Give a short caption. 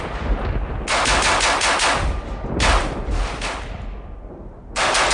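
AR-15 rifle fired in quick strings of shots, about five strings with short pauses between them.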